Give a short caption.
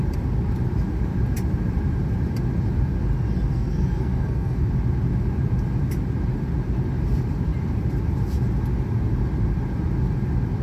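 Steady cabin noise of a Boeing jet airliner on descent: the low rush of its turbofan engines and the airflow over the fuselage, with a faint steady whine above it.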